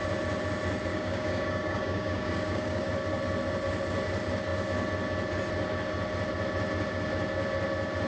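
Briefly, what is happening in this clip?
Motorised wheel running steadily with a constant motor whine and a rumbling clatter, while a metal turning tool scrapes the spinning plaster mould, with a few sharper scrapes and knocks.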